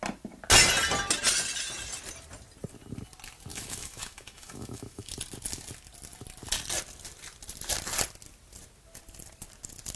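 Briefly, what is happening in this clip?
Foil trading-card pack wrappers being torn open and crinkled in the hands.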